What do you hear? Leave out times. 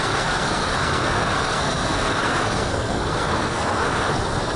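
Airflow rushing over an RC glider's fuselage and the onboard camera in flight, steady and loud.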